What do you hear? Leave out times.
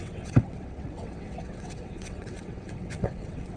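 Kitchen knife peeling a green plantain over a steel sink: quiet scraping and cutting with a few scattered clicks and taps.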